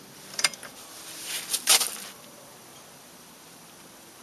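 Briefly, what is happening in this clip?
Click-type torque wrench, set to 50 foot-pounds, tightening a snowmobile's primary clutch bolt.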